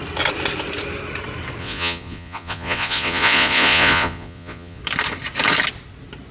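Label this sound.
plastic packaging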